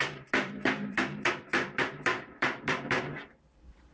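A mallet hammering galvanized sheet steel, shaping a roofing corner piece. It gives a steady run of sharp strikes, about three a second, that stops about three and a half seconds in.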